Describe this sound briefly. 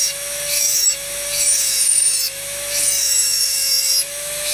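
Handheld rotary engraving tool running at a steady whine while its large diamond burr grinds into wet crystal glass.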